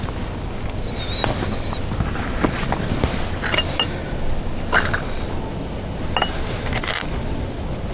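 Small metal caps and cylinders clinking and clicking as they are handled and set down on a concrete slab: a few sharp, separate light clinks, some with a brief metallic ring, the loudest near the end.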